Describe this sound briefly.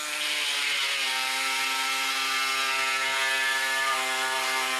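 Pneumatic air saw cutting a notch into a fiberglass grill shell, running steadily with a high air hiss.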